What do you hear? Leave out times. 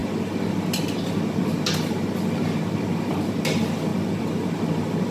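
A metal wire skimmer clinks and knocks against a large frying pot now and then as fried pieces are scooped out.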